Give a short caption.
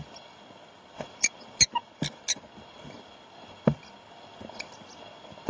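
A pair of sun conures mating, giving short squeaky calls at irregular intervals, mixed with brief scratchy clicks as they shift on the nest-box bedding.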